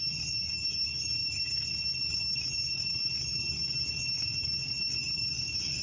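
Cicada chorus: a loud, steady high-pitched drone that does not change, over a low rumble.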